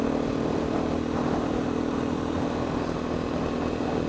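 KTM dirt bike engine running at a steady cruising speed, its note holding even, with wind rushing over the helmet-mounted microphone.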